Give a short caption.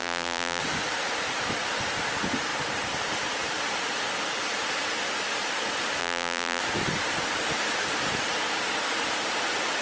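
Steady rushing of sea surf breaking and washing in, with scattered low thumps of wind buffeting the microphone.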